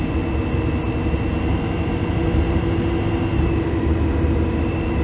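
Vespa GTS scooter engine running steadily on the move, a constant drone over low rumble, its pitch shifting slightly partway through.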